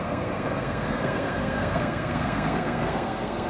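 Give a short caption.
Articulated city tram running on its rails, with a steady rumble of wheels on track and running gear mixed with street traffic.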